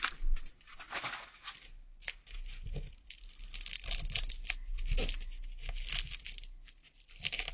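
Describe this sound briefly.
Hook-and-loop (Velcro) strips being peeled apart by hand: a series of crackling rips, some slow and drawn out, others short and quick, with short pauses between pulls.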